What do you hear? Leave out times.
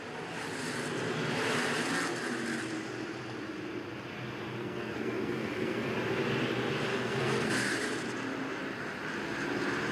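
A field of dirt-track stock cars racing, engines running hard at speed.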